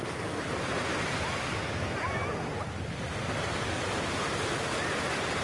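Small sea waves breaking and washing up a sandy beach, a steady surf hiss.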